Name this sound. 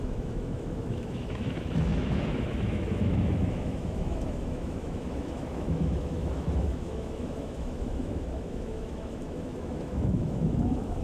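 rumble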